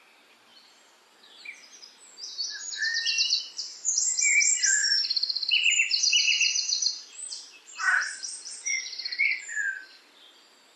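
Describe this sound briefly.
Songbirds singing.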